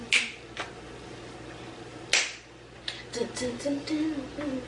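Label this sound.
finger snap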